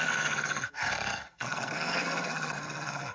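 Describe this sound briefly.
Wolves howling together.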